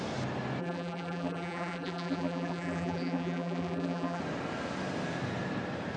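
Large mining haul truck's diesel engine running under load while the hoist tips the bed and the rock load slides out: a loud, steady drone with a low engine hum.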